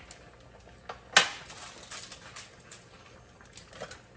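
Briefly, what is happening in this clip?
Crinkling of a paper packet of sinigang sour soup mix being folded.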